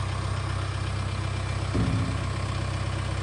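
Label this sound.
backhoe engine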